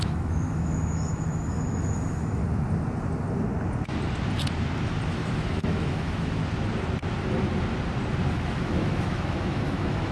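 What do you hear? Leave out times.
Steady motor engine drone with traffic-like background noise.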